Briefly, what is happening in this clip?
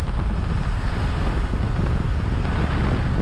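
Heavy wind buffeting on the microphone of a motorcycle riding at speed: a steady, loud low rumble that never lets up.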